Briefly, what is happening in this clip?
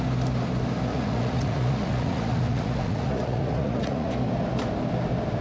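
Steady rushing noise over a low, even hum, of the kind a fan, air-conditioning unit or nearby traffic makes, with a few faint light clicks.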